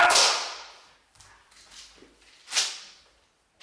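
A loud sharp crack standing in for the gunshot of a staged execution, ringing out for about half a second. Two shorter, quieter cracks follow, one near the three-second mark and one near the end.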